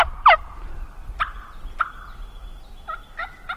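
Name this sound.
turkey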